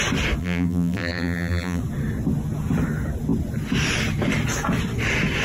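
Casablanca Delta ceiling fan running, most likely on low speed, heard faintly as a low hum with a soft, uneven pulsing from the motor and turning blades.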